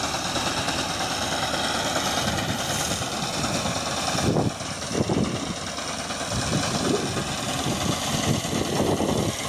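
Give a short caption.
FIAT 480 tractor's diesel engine running steadily under load as its front-mounted reaper cuts standing wheat.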